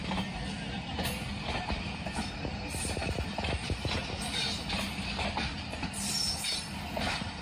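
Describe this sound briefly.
Pakistan Railways express passenger coaches running close past, wheels clattering over the rail joints with a heavy rumble.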